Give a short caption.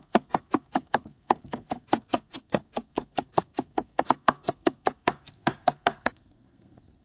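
Large kitchen knife chopping onion on a wooden cutting board.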